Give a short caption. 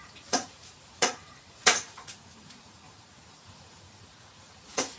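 Sharp blows of a hand tool striking a eucalyptus forest red gum log being shaped into a didgeridoo.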